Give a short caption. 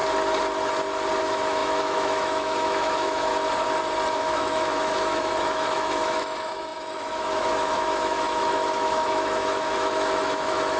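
Benchtop drill press motor running steadily with a whine, drilling a wooden dowel, with a few brief breaks.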